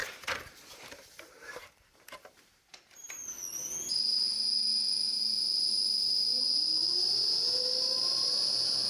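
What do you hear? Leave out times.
Irregular metal clanks and knocks as parts of a coring knife assembly are handled and fitted on a bowl coring machine.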